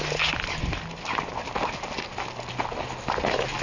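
Quick, irregular running footsteps and scuffs on a brick patio, with a sharper knock at the start and another near the end.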